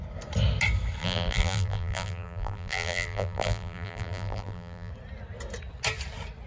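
Freestyle scooter wheels rolling on concrete, with a series of sharp clacks and knocks as the scooter strikes a small rail and the ground during a trick attempt.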